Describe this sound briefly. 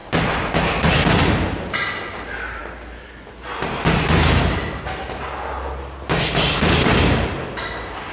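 Boxing gloves striking a heavy punching bag in repeated short combinations, each a quick flurry of three or four blows.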